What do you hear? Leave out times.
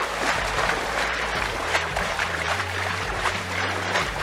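Lake water splashing and sloshing around a person's legs as he wades out into shallow water, a continuous patter of small splashes that starts a moment in.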